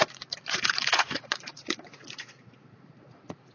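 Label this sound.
card pack wrapper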